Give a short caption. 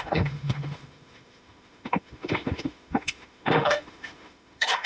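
Handling noise: scattered short clicks, taps and light knocks of small objects being picked up and moved, with short near-silent gaps between them.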